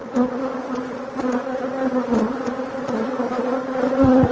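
Steady buzzing of a large honeybee colony swarming over an open hive and the frame lifted from it, a hum with a clear pitch. A few low knocks sound through it.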